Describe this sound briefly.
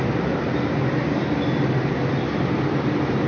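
Small 9-volt DC submersible water pump running, a steady even hum with a low drone. It is the cold-water pump, switched on by the dispenser's relay.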